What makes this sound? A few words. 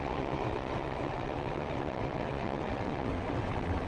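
steam train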